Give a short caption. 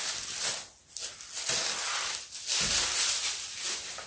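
Plastic shrink-wrap being peeled off an LP record sleeve, crinkling and rustling in irregular bursts.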